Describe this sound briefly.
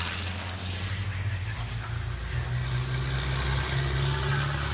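Turbo-diesel racing trucks running at speed on the circuit: a loud, steady low engine drone throughout.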